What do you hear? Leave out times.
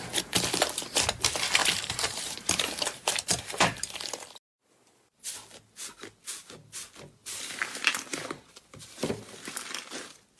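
Hands squeezing and kneading slime, making dense, irregular crackles, pops and squelches.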